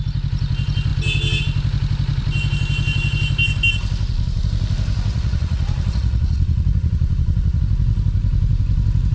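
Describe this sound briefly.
Motorcycle engine running at low revs, a steady low drone.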